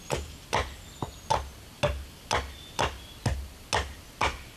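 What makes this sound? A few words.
wood chopping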